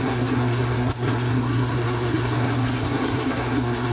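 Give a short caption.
Drill press running with a steady hum as its twist bit drills holes through a thin brass strip.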